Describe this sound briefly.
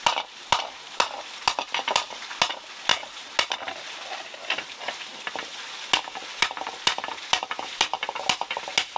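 Hand hammer beating a red-hot iron pan blank on a stone boulder used as an anvil.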